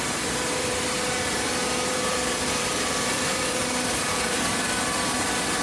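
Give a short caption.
Automatic horizontal hydraulic baler for coconut fibre running: a steady machine hum with a few clear steady tones. Sharp clicks or knocks break in now and then.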